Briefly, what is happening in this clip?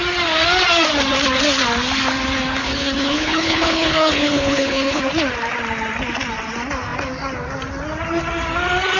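Atomik Barbwire RC racing boat's brushless electric motor whining as the boat runs across the water, its pitch rising and falling several times with the throttle.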